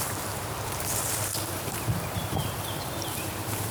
Radojewo, Poznan city limits - horses pen
three horses spending thier Sunday in an untended orchard, moving little, chewing tussocks of grass.
Poznan, Poland, 12 July